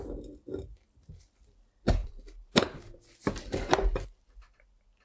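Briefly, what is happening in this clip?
Large steel open-end wrench clanking and scraping against a rusted hex plug and the cast metal lamp housing, with the housing knocking and sliding on a wooden workbench.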